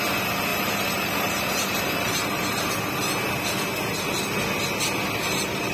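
John Deere S660 combine harvester running stationary with its threshing and separating machinery engaged and the straw chopper raised and not running: a loud, steady machine noise with a constant high whine over a low hum.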